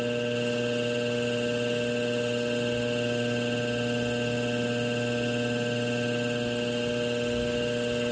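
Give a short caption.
Electric potter's wheel motor running at steady speed with a constant, even hum.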